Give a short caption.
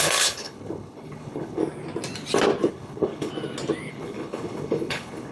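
Clicks, knocks and clatter of hard plastic and steel parts as an angle grinder stand is handled and fitted together.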